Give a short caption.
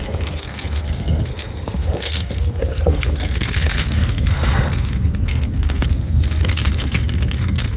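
Handling noise from landing a hooked fish by hand on the bank.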